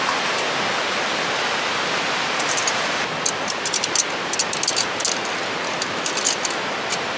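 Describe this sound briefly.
A steady, even hiss.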